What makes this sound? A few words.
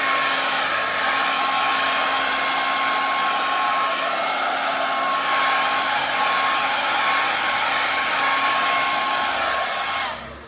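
hair dryer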